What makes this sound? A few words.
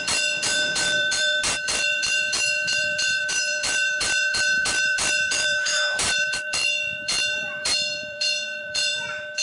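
bell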